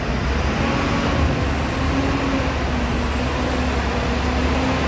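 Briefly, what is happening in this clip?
Heavy diesel engine of a Mercedes-Benz Axor truck running at low speed as it drives onto a ferry.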